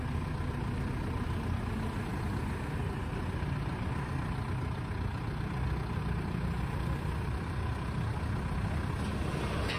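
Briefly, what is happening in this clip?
A vehicle engine running steadily and loudly, with most of its sound low and deep.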